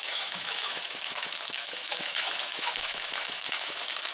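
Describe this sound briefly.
Hot oil sizzling and crackling in a frying pan as breaded chicken breasts are laid in to fry.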